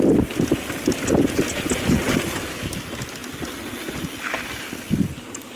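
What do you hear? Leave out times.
Wind buffeting the action camera's microphone as a downhill mountain bike rolls fast down a dirt and gravel trail, with scattered clicks and rattles from the bike and tyres.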